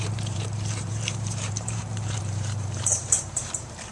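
A goat chewing and tearing off morning glory leaves close by: a run of quick crisp crunches and clicks, with a sharper cluster about three seconds in. A low steady hum runs underneath and stops at about the same point.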